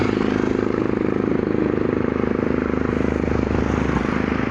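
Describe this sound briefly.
Highway traffic with heavy lorries passing close by.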